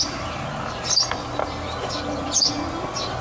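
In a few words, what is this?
bird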